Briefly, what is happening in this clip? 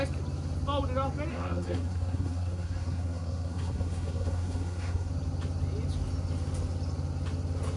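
An engine idling steadily under the whole scene.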